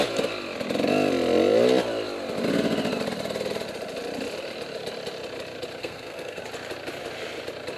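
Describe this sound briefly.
KTM dirt bike engine taking throttle in four loud bursts.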